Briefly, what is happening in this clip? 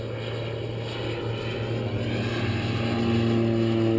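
Crop-duster airplane's propeller engine flying low overhead.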